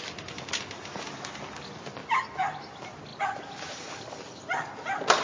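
A dog barks about five times in short, separate barks in the second half, with small clicks and knocks in between.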